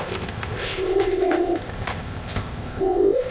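A toddler making drawn-out, wavering cat-like vocal sounds three times, with a single sharp click about halfway through.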